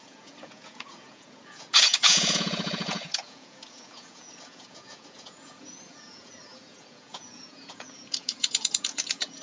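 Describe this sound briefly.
Metal parts of a Yamaha Mio scooter's CVT being handled and fitted by hand.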